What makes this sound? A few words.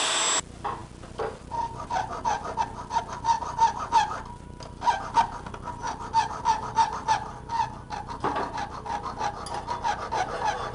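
angle grinder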